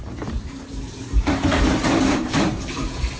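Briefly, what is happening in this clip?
Footsteps and light handling knocks.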